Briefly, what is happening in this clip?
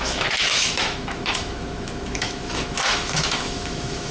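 Scattered light taps, clicks and plastic rustling as a replacement laptop LCD panel is handled and laid face down on the keyboard.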